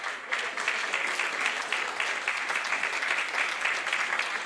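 Congregation applauding, dense steady clapping.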